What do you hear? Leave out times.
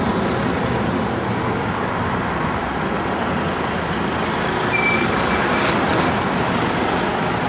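Dense city traffic noise while an LM-2008 low-floor tram approaches. After a cut.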